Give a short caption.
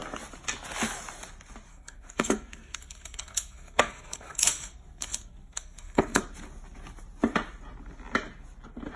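Nylon fabric rustling and crinkling as a small folding camp chair is unpacked and assembled, with many sharp clicks and knocks from its metal frame poles.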